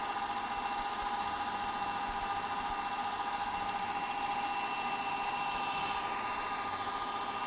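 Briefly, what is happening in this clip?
Electric food processor motor running steadily with an even high whine, mixing a dough.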